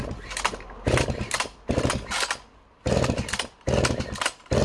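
Echo CS-60S vintage two-stroke chainsaw's recoil starter pulled six times in quick succession, each pull turning the engine over in a short rapid burst; the engine does not fire. The saw is being tested for starter pulls that reportedly slip.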